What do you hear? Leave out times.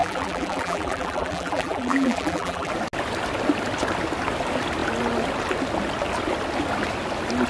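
Shallow stream running steadily over rocks, a continuous rushing trickle of water.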